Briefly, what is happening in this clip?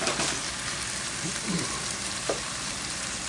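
Shrimp and a pepper sofrito sizzling faintly in a frying pan as the raw shrimp are tipped in, with scattered light clicks and knocks of bowl and utensil against the pan.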